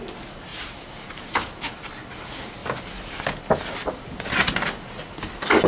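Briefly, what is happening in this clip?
Paper hex map and cardboard counter sheets being handled on a tabletop: scattered taps and rustles.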